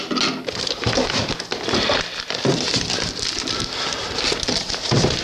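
Crinkling and rustling of a postal package's wrapping as it is handled, with many small clicks and taps.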